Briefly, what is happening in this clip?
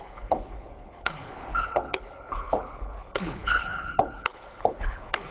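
Table tennis rally.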